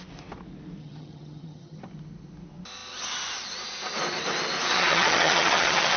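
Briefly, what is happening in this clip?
Cordless drill with a hole saw boring through a wooden wall.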